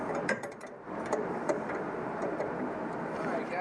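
Metal handling noise and clicks from working the threaded adjuster of an Öhlins coilover with a tool, with a sharp click about half a second in, over steady background noise.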